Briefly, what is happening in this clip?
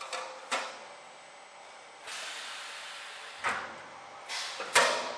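Sheet-metal clinching machine joining the seams of a galvanized steel HVAC damper box: a series of sharp metallic clunks.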